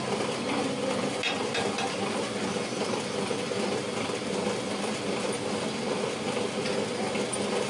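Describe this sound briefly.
Vadas deep-frying in hot oil: a steady sizzle over a constant hum.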